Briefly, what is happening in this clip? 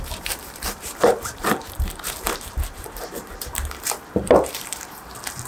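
Knife cutting through a paper-wrapped tortilla wrap on a wooden cutting board: irregular paper crinkling and crunching with a few sharper cuts.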